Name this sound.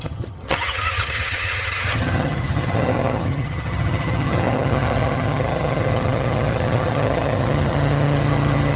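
ATV engine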